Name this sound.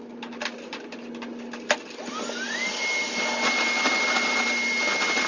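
electric motor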